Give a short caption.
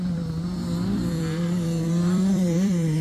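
Small dirt bike's engine running loud and close as it rides past, holding a steady pitch with small rises and dips of the throttle.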